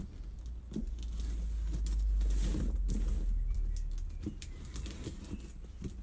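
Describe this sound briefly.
Cardboard box being opened by hand.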